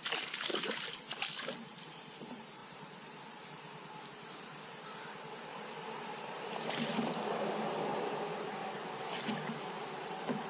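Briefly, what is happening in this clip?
Steady high-pitched insect chorus.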